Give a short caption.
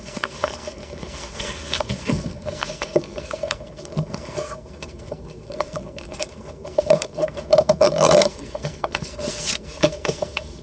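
A sheet of paper rustling and crinkling as it is folded into a paper airplane, the creases pressed and smoothed flat against a table, in scattered short scrapes and taps.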